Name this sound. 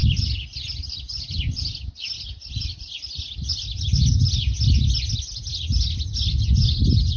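birds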